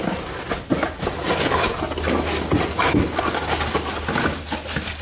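Plastic packaging and a fabric tool bag being handled and rummaged through: irregular rustling and crinkling with scattered light taps.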